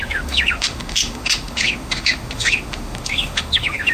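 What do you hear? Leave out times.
Pet budgerigars chirping and warbling in a rapid, continuous stream of short, high chirps.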